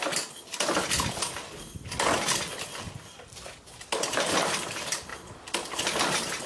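Lawnmower SV150 engine being pull-started: the recoil starter cord is yanked several times in quick succession, each pull cranking the engine over briefly, and the engine does not run.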